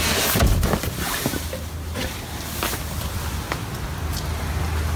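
Handling noise inside a vehicle cabin: one sharp thump a little under half a second in, then soft rustling and small clicks as someone moves about and gets out through the rear door.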